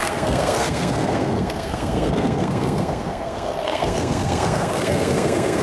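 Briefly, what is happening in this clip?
Skateboard wheels rolling steadily over asphalt, with wind rushing over the camera microphone.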